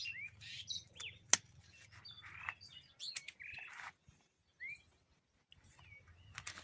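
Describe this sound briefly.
Birds chirping in the background, short scattered calls, with several sharp clicks.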